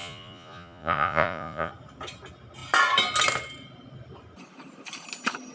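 Stainless steel kitchenware clattering: a steel pan and a large steel bowl being handled and set down on the counter, in a few separate clinks and knocks, the loudest about two and a half seconds in.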